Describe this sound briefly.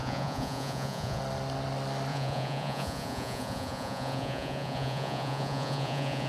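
Corded electric lawn mower running with a steady motor hum and blade whirr as it is pushed over long grass.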